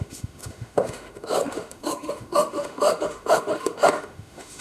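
Tailoring scissors cutting through blouse fabric along a marked boat neckline: a run of short snips, about three a second, with a brief pause about four seconds in.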